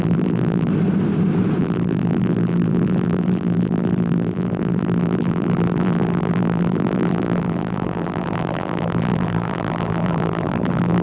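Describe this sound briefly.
Douglas DC-3 Dakota's twin radial piston engines running at low power as the aircraft taxis, a steady propeller drone with a deep rumble.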